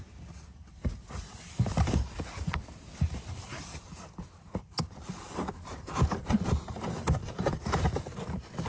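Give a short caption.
Hard plastic cabin air filter cover under an Audi glovebox being handled and pushed back into place: irregular knocks, clicks and scrapes of plastic on plastic, louder in a few clusters.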